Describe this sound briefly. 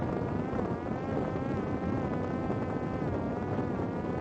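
Parrot Disco fixed-wing drone's electric motor and propeller buzzing in flight, heard from the onboard camera.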